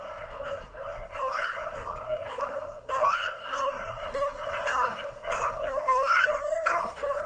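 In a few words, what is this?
beagle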